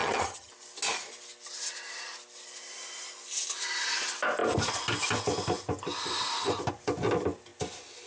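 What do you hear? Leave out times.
Pliers working a plastic slip nut on a PVC sink drain trap: metal scraping, rubbing and knocking against plastic pipe.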